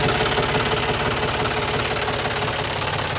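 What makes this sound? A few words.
tractor engine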